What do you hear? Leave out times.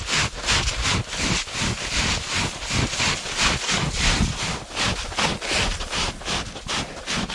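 Footsteps of runners jogging in snow, a quick, steady stride rhythm.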